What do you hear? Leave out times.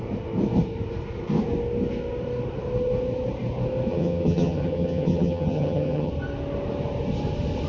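Tobu 10030 series electric train running, heard from inside the car: a whine from the traction motors rises slowly in pitch as the train gathers speed over a steady rumble, and several sharp clicks come from the wheels over the rail joints.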